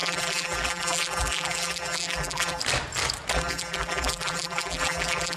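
Clogging shoes with metal taps striking a wooden stage in a fast, dense rhythm of many clicks and stomps from a group of dancers.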